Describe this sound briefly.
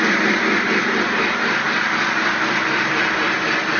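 Polar Express model train running on its layout track: a steady rolling rumble and wheel clatter.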